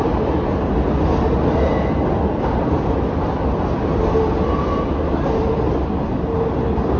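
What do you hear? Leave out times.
An R46 New York subway train running past the platform in an underground station: a loud, steady noise of wheels and running gear.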